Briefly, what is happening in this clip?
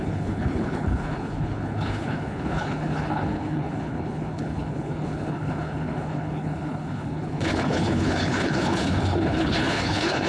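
Building demolition: heavy machinery rumbling and crunching as it breaks up the structure.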